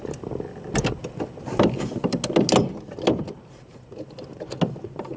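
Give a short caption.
Scattered clicks, knocks and rattles of hand tools and metal parts being handled under a truck's dashboard, irregular and without a steady rhythm, with quieter stretches between.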